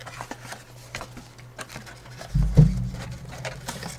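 Light rustling and small clicks of trading-card packs and packaging being handled, with one dull thump about two and a half seconds in.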